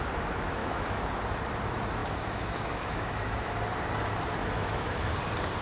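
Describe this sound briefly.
Steady low rumble of city traffic.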